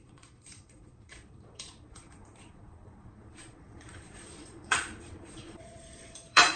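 Eggshell handling while an egg is cracked and its yolk is separated from the white by hand over a bowl: faint scattered clicks, a sharper click about four and a half seconds in, and a louder clatter near the end.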